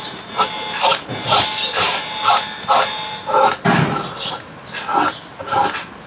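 Flat paintbrush scraping thick paint across paper in short, quick strokes, about two a second.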